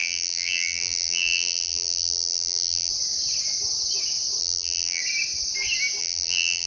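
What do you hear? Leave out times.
An unidentified songbird singing in the pre-dawn dark.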